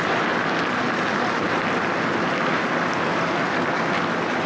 Peel / Sainte-Catherine, Montréal, QC, Canada - Peel Street
Recording at the corner of Peel St and Saint-Catherine St. At one of the larger crossroads, we hear some morning commuters and workers travelling through. The sounds of winter tires rolling on the cold concrete streets, the sounds of a truck reversing into an alley, and with the lack of pedestrians there is little organic life present at this junction.
17 December, 09:15